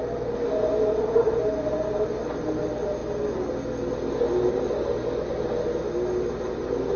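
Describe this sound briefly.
Eerie droning soundscape: a low hum with several slowly wavering, moaning tones over a steady hiss, like the soundtrack of a spooky ghost effect.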